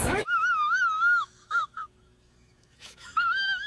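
A high-pitched voice holding a long, wavering wail, then two short blips, a pause, and a second held wail near the end.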